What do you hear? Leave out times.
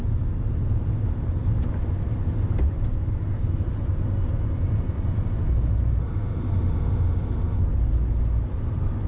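A heavy truck's engine and tyre noise heard inside the cab while driving.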